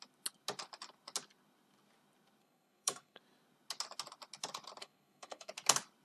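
Computer keyboard typing in short, faint bursts of keystrokes with pauses between them, as a password and short terminal commands are entered.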